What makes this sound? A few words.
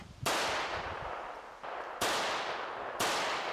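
bang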